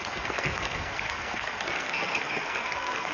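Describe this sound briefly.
Concert-hall audience applauding steadily: dense, even hand-clapping, with some claps close by.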